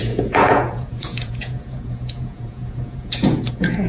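Scissors snipping heat-resistant tape: a short rasp about half a second in, then a scattering of sharp little clicks and snips.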